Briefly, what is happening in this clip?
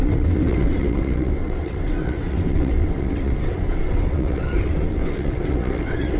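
MTR Island Line M-Train heard from inside the car while running: a steady rumble of wheels on rail and running gear.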